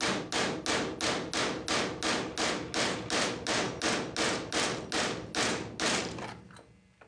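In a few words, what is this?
hammer and punch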